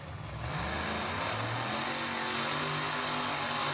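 Big-dog drag racing cars at wide-open throttle down the strip, their engines very loud; the pitch climbs after about a second, then holds steady.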